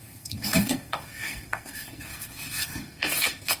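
A spoon stirring and scraping through grated cheese, cream and chopped vegetables in a ceramic baking dish: a few faint, short scrapes about a second in and again near the end.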